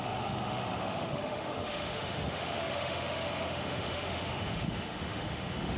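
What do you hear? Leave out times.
Mack E7 12.0-litre inline-six turbo diesel of a 1997 Mack CH613 truck tractor running as the truck drives across a gravel lot, its engine note rising and falling with throttle.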